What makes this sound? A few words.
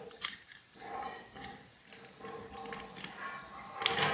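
wire handling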